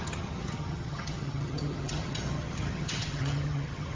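Scattered short clicks and light knocks from cables, connectors and circuit boards being handled on a tile floor, the sharpest about three seconds in, over a low steady hum.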